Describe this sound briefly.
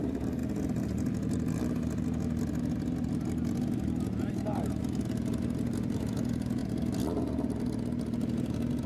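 Two drag-race motorcycle engines.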